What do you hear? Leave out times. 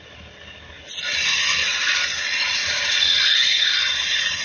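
Belt grinder with a steel sword blade pressed against the running abrasive belt: a steady, loud rasping hiss of metal being ground.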